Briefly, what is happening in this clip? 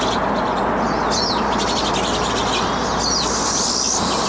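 Several small wild birds chirping and singing, with short, frequent high calls and trills over a steady outdoor hiss.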